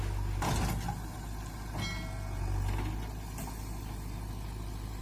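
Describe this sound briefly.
JCB 3DX backhoe loader's diesel engine running steadily while the backhoe arm works.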